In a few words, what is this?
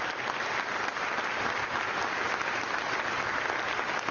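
applause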